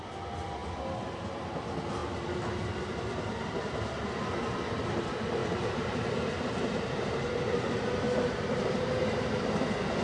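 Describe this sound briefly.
Electric commuter train pulling away.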